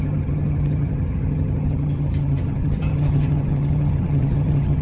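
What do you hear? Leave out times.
Cummins ISCe 8.3-litre diesel of a Dennis Trident 2 bus with a blowing exhaust, heard from inside the bus. It idles steadily.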